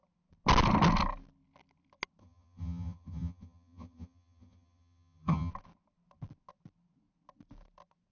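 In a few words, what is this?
shotgun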